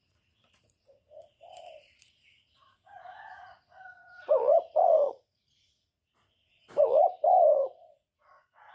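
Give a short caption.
Spotted dove cooing at close range: a few scattered coos.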